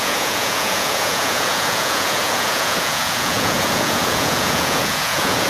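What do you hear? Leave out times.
River water pouring over a low weir and churning in the white water below it: a loud, steady rushing.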